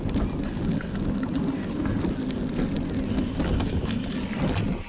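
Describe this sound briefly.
Mountain bike ridden hard over rough off-road ground: a steady tyre and drivetrain rumble with frequent rattles and knocks from the bike, and some wind on the microphone.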